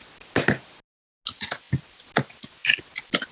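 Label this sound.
clicks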